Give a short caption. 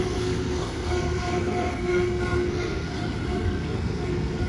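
A freight train of covered hopper wagons rolling past with a steady rumble of wheels on rail. Faint thin whines come and go over it.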